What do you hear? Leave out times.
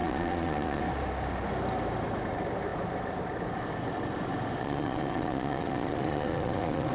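Go-kart engine running at speed, heard from on board the kart.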